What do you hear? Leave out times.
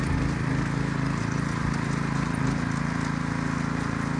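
Ruris DAC 7000 ACC2 petrol motor hoe running steadily under load, its rotary tines churning dry garden soil.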